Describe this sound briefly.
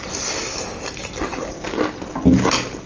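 A person biting into and chewing a fried, crumb-coated cheese corndog close to the microphone: repeated crunchy bites and chewing.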